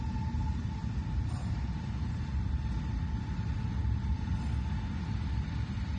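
A steady, deep rumbling drone with a faint held tone above it, the ambient soundscape of an immersive light-and-sound art installation.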